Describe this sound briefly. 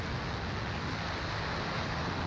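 Motorcycle engine running at highway speed under heavy wind rush.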